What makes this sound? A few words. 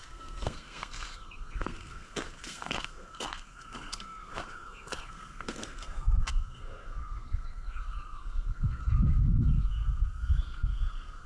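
footsteps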